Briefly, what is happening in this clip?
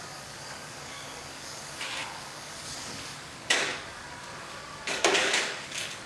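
Scattered metal clanks and scrapes from hand tools working on the bolts of a steel snowplow mounting bracket under a truck.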